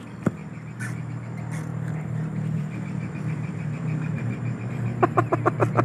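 A steady low motor hum, joined about five seconds in by a rapid run of sharp animal calls, about eight a second.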